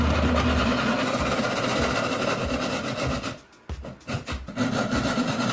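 Electric saw running and cutting through wood, a steady motor whine over the rasp of the blade. It cuts twice, with a short stop a little under three and a half seconds in.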